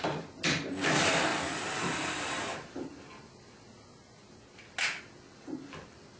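A few knocks of wooden slats being set in place, then a power screwdriver runs for about two seconds, driving a screw into a wooden back slat. Two lighter knocks follow near the end.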